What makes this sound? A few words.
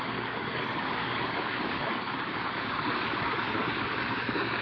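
rushing noise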